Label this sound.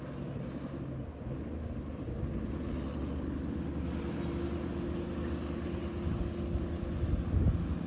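truck engine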